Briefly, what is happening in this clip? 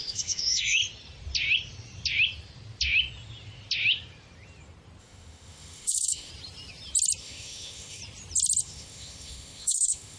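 Wild birds calling: a quick twittering run of high notes.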